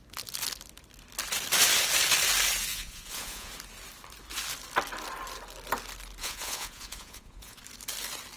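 Plastic packaging crinkling and rustling as it is handled. It is loudest for a second or so about one and a half seconds in, with a couple of sharp ticks in the middle.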